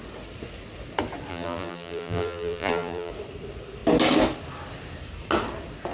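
Steel ladle clinking and scraping against a non-stick pan while whisked curd is poured into a thick curry and stirred in: a few light clinks, with one louder clatter about three and a half seconds in.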